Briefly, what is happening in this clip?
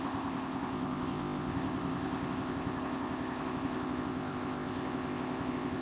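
Patton (Lasko) 16-inch oscillating fan from 1981 running, a steady motor hum with the rush of its blades.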